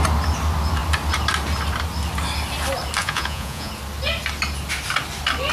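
Clicks and taps of the white plastic parts of a suspended cat water dispenser being handled and fitted together, over a steady low hum. A few short rising calls cut in, the loudest near the end.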